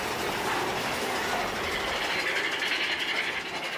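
Big Thunder Mountain Railroad mine-train roller coaster rolling along its track: a steady, loud running noise of steel wheels on the rails. A higher hiss grows louder about halfway through.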